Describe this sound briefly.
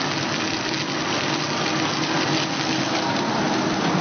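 Tuna steak sizzling in hot oil in a frying pan: a steady, loud hiss. The oil is hot enough to sizzle as the fish hits it but not smoking, as the cook wants it for searing.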